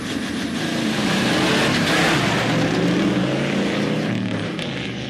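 Two bakkies launching side by side, a Toyota Land Cruiser 70-series single cab among them, with engines revving hard under full acceleration. The sound is loudest about one and a half to two and a half seconds in and fades as they pull away, with the engine note changing pitch.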